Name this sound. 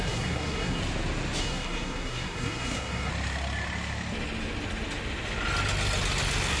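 tractor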